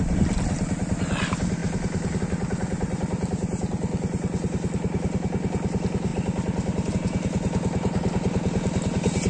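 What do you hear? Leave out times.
A small engine running steadily with a fast, even pulse that does not change.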